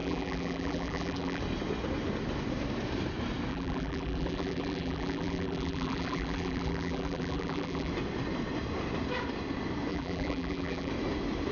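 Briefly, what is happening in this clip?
Freight cars of a passing manifest train rolling by on the rails: a steady, loud noise of steel wheels on track that does not let up.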